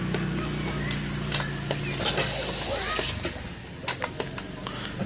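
Small metallic clicks and scrapes of a screwdriver working at a Stihl MS 310 chainsaw's carburettor, with a faint low hum that stops a little after three seconds in. Small birds chirp near the end.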